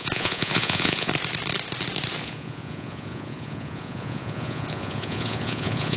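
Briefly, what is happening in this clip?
Black Cat Bug Zapper ground fountain spraying sparks with dense crackling.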